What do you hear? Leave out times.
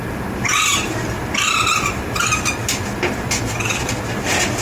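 Baby raccoon crying.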